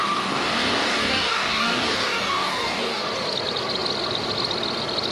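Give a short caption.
Toyota 1UZ-FE V8 running on its new fuel pump.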